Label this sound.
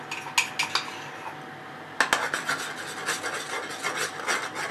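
spoon stirring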